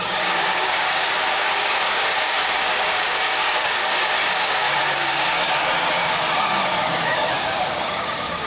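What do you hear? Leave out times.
Electric miter saw switched on with a sudden start.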